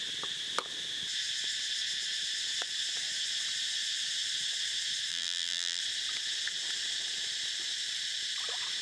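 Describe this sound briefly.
Loud, steady chorus of calling insects, a high drone in several layers.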